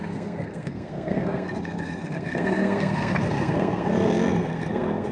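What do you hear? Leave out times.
Speedway motorcycle's single-cylinder engine running and revving as it is ridden round the track.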